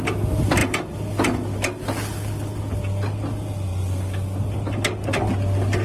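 A steady low motor hum with irregular clicks and knocks over it.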